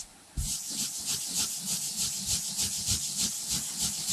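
Cloth wrapped around a flat tool, wet with brake cleaner, rubbed quickly back and forth over the raised letters of a polished alloy motorcycle engine case, about three to four strokes a second, wiping away overrun paint. A short knock at the start.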